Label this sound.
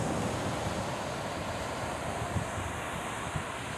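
ocean waves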